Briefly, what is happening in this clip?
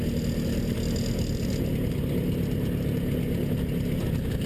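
The Zlin Z-126's four-cylinder Walter Minor engine running at low taxi power, heard from inside the cockpit. It runs steadily, with small rises and falls in pitch as the throttle is worked.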